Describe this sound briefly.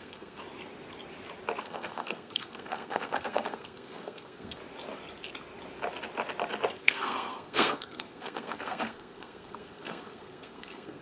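Gum chewing with wet smacks, close to the microphone, over fingernails scratching and picking at a mannequin head's scalp through its hair.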